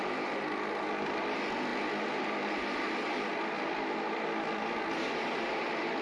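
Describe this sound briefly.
Two motorcycles ride round the vertical wooden wall of a wall-of-death drum, their engines running loud and steady without a break.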